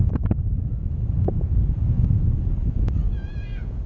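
Wind rushing and buffeting over the camera microphone in paraglider flight, a steady low rumble, with a few sharp clicks early on. Near the end comes one short high-pitched call with an arching pitch.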